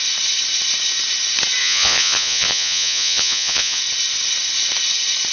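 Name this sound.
crackle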